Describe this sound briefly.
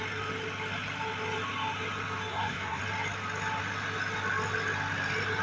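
New Holland tractor's diesel engine running steadily under load while it drives a rotavator through a flooded field, puddling the mud.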